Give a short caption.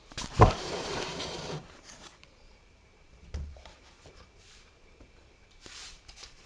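Handling noise from a laptop and its plastic packaging.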